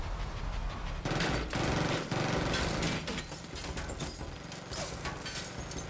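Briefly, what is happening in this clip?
Movie-soundtrack gunfire.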